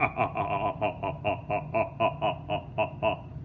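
A man laughing: a long run of quick, evenly spaced "ha" pulses, about four or five a second, lasting about three seconds.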